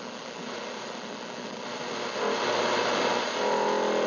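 Rushing hiss of a single-valve 6AU6 super-regenerative receiver from a small speaker, the sign that the detector is super-regenerating. About two seconds in, a stronger received signal comes up through the hiss for a couple of seconds.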